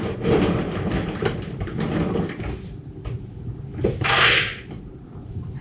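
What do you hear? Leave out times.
Raccoons feeding and jostling close up: spells of crunching, scuffling and rustling, three short harsh hisses as they squabble over the food, and a couple of sharp knocks.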